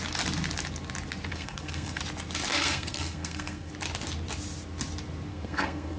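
Small packaging being handled: a run of light clicks and soft rustles, with one louder rustle a little under two and a half seconds in.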